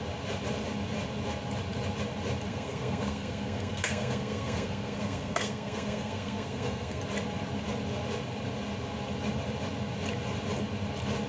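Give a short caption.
A steady low machine hum throughout, with a few sharp clinks of metal cutlery against a stainless steel pot.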